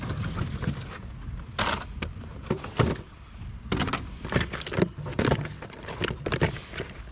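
Irregular knocks and clunks, about a dozen of them, over a steady low rumble.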